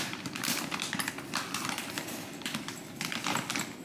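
Dry cat food kibble rattling and a plastic food bag crinkling as a hand digs into the bag and scoops kibble out with a small cup: a busy run of small clicks and rustles, loudest right at the start and again near the end.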